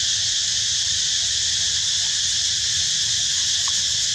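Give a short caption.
A steady, high-pitched chorus of insects buzzing without a break, with a few faint short clicks and calls scattered through it.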